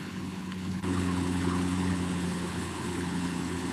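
Kubota combine harvester's engine running steadily as a continuous hum. It gets suddenly louder about a second in.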